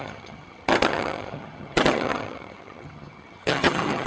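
Aerial fireworks shells bursting overhead: a run of sharp bangs, some in quick pairs, each trailing off in a rumbling echo.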